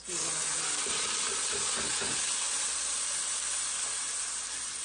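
Washed, soaked rice tipped into a pot of hot oil and browned onions, setting off a loud sizzle and hiss of steam that starts suddenly a moment in and slowly dies down.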